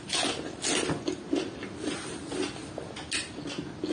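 A person biting into a piece of green vegetable and chewing it: faint, scattered short crisp clicks, the sharpest about three seconds in.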